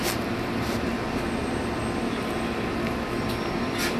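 Steady background hum and noise with a few faint clicks in the first second.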